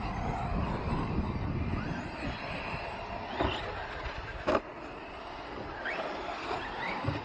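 Radio-controlled monster trucks running on a dirt track, with short rising motor whines as they accelerate over a steady rushing noise. A sharp knock comes about four and a half seconds in, and further knocks follow near the end.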